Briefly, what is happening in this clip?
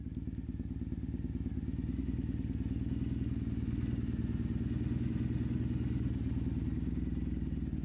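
Triumph Thruxton 900's 865 cc parallel-twin engine idling steadily.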